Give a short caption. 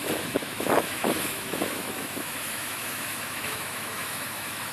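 Steady rushing noise of a large river cruise ship passing close under way.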